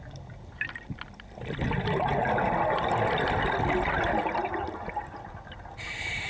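Scuba diver breathing through a regulator underwater: a bubbling rush of exhaled air from about one to four seconds in, then the hiss of an inhalation near the end. Faint clicks in the quieter stretch before the exhalation.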